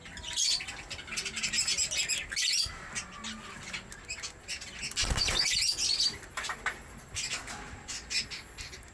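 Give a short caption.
Budgerigars chirping and squawking in repeated short, high-pitched bursts.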